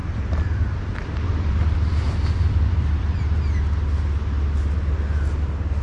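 Wind buffeting the microphone as a steady low rumble, with a few faint high chirps over it.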